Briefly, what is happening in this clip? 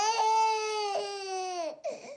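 A baby crying.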